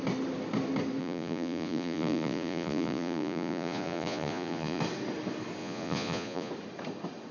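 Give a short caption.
A JR 189 series electric train pulls out and picks up speed past the listener, its wheels clicking over the rail joints, often in pairs, above a low motor hum that slowly rises in pitch.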